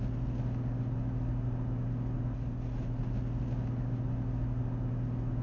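A steady low hum with an even background hiss, unchanging throughout.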